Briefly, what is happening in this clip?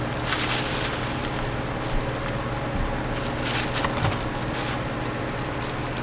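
Steady low machine hum with irregular crinkling and scraping as plastic-gloved hands handle waffles on a wire rack.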